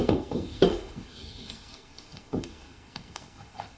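A wooden stir stick spreading and scraping wet acrylic paint across a stretched canvas, with several sharp knocks and handling sounds in the first second and another knock about two and a half seconds in.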